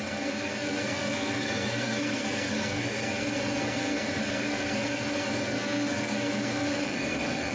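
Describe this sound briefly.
Table saw running, its blade cutting a shallow recess into a wooden piece in repeated passes.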